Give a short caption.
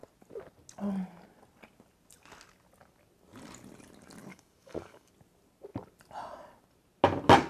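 Close-miked eating sounds.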